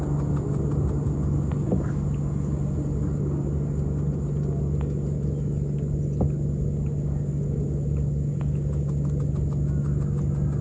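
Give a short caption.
Outdoor ambience: a steady low mechanical hum, like distant machinery or an idling engine.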